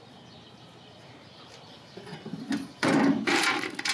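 A hand digging into dry wood pellets in a Pit Boss 820 pellet grill's hopper, a loud rustling clatter of pellets that starts about three seconds in.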